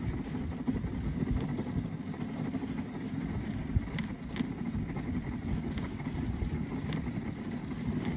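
Dog sled runners sliding over a packed snow trail: a steady low rumble and hiss, with a few sharp clicks in the second half.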